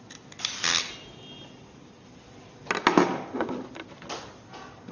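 Sharp clicks and taps of small plastic and metal parts being handled while a security camera's circuit board and housing are worked on with a screwdriver. They come in two clusters, about a second in and again about three seconds in.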